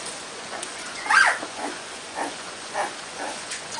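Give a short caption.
Cardigan Welsh Corgi puppies, about 18 days old, making short squeaks and whimpers.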